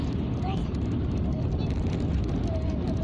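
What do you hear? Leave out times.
Car driving along a rough, narrow paved road, heard from inside the cabin: a steady, loud low rumble of engine and tyre noise.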